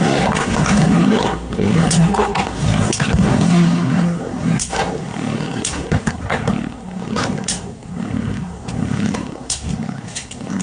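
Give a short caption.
Two Metal Fight Beyblade tops, L-Drago Destroy and Fang Pegasus, spinning in a plastic stadium.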